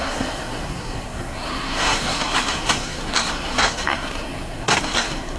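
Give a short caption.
Fuse hissing.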